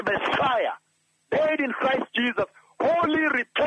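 Speech only: a man speaking in short phrases, with a pause of about half a second about a second in.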